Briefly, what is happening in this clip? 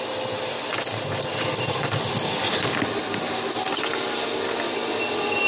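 Scattered light metallic clicks and clinks of hand tools and loose bolts during work on an engine's oil pan bolts.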